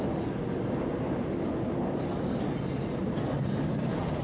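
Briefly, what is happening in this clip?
Seoul Subway Line 1 electric commuter train running: a steady, loud rumble of wheels on rail with a faint steady hum underneath.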